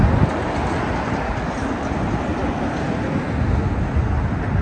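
City street ambience: a steady traffic rumble with wind buffeting the microphone, strongest in the first half second.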